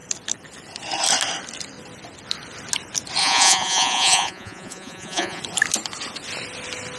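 Fishing tackle being handled: scattered light clicks and two short scraping rushes, the longer one about three and a half seconds in.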